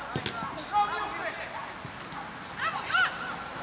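A football being kicked: one sharp thump about half a second in, amid shouted calls on the pitch.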